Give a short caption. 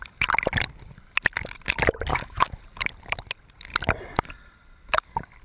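Sea water splashing and sloshing around a camera held at the surface, with the lens dipping in and out: an irregular, dense run of sharp splashes.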